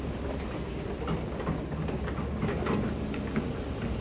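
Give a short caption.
Diesel engine of heavy earthmoving machinery running with a steady low rumble, with scattered sharp knocks and cracks of stone.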